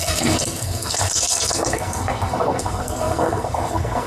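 Nimki pastries deep-frying in hot oil in a metal kadhai: a steady sizzle with small crackles, louder for a moment about a second in.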